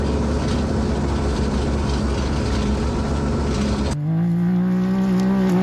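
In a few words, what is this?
engine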